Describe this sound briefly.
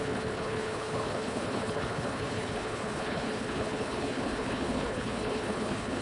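Zetor tractor's diesel engine running steadily while the tractor drives, heard close up from the driver's seat; its note shifts a little a few times.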